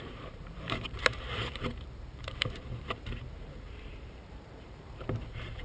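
Footsteps through grass with the rustle and knock of riding gear against a helmet-mounted camera: irregular sharp clicks over a low wind rumble.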